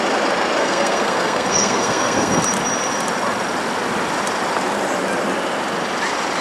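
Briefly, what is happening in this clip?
ATR twin-turboprop airliner running on the runway.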